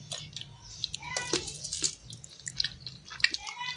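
A person chewing crunchy oven-roasted chickpeas: a run of irregular, faint crunches.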